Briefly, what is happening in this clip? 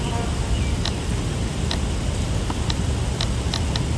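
Wind rumbling on a small onboard camera microphone.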